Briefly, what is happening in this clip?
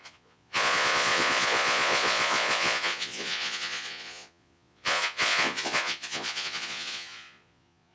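Tokyo Marui Walther MPL gas blowback airsoft submachine gun firing full-auto bursts while ejecting plastic cartridges, each shot a sharp rapid clack. Three short bursts come first.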